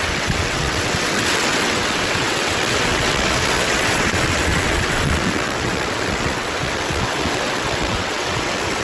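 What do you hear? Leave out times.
Small lake waves breaking and washing up a sand beach.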